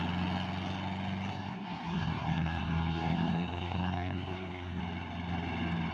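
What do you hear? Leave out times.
Diesel tractor engine running steadily under load, its pitch shifting with the throttle.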